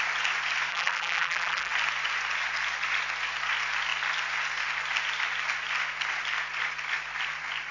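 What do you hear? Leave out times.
Audience applauding.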